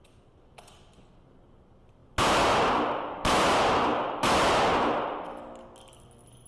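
Three revolver shots about a second apart, each leaving a long echo that dies away in the indoor range.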